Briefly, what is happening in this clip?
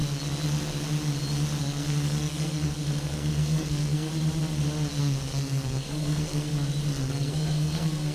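FPV drone's electric motors and propellers buzzing, heard from the onboard camera, the pitch rising and falling as the throttle changes.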